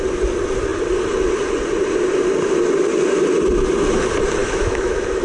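Whitewater rapids rushing steadily around a kayak running a rocky creek at high water.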